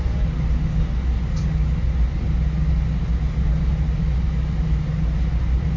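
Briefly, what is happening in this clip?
Cabin noise of an Airbus A320 rolling on the ground: a steady low rumble of the jet engines at idle.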